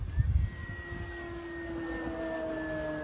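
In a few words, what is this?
RC airplane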